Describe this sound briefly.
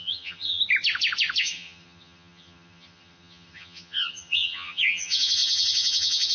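A songbird singing faintly in repeated phrases.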